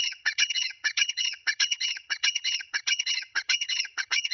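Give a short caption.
Grey francolin calling.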